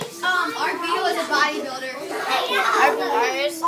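Several children's voices talking and calling out over one another, with no single clear word.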